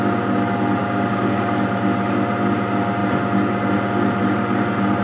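Steady electrical hum with a faint hiss above it, from a running kitchen appliance.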